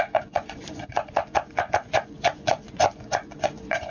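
Kitchen knife slicing a red hot pepper into rings on a wooden chopping board: steady, even knife strikes on the wood, about four a second.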